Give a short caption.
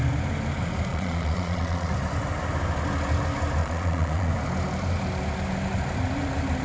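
Steady low engine drone, with a rushing hiss over it that shifts abruptly several times.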